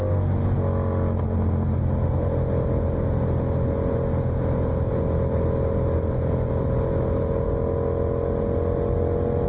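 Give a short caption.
Yamaha YZF-R7's parallel-twin engine and exhaust under way.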